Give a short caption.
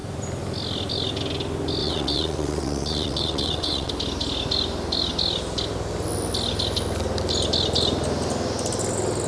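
A wren sings short, rapid trilled phrases again and again.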